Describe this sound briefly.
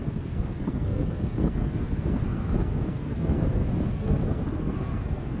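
Strong wind buffeting the camera microphone in uneven gusts, a loud low rumble, over the rush of river current.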